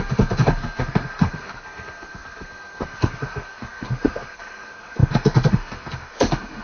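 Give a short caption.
Computer keyboard typing in irregular bursts of keystroke clicks, with short pauses between bursts, over a faint steady hum.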